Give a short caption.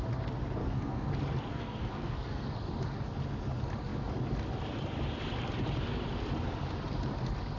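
Rain hitting a small car's windscreen over steady tyre and road noise, heard from inside the car at motorway speed.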